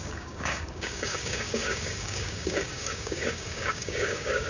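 Minced garlic sizzling in hot oil in a steel wok, stirred and scraped with a wooden spatula, frying until fragrant. A few sharp clicks come first, and the steady sizzle starts about a second in, with scattered short scrapes of the spatula.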